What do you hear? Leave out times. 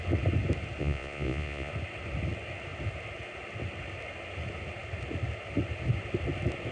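Wind buffeting the microphone in uneven gusts, a low rumble that rises and falls.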